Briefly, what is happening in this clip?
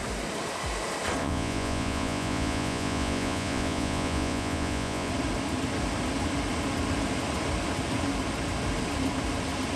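Amano inverter dust collector running steadily, its fan drawing air through the open intake port.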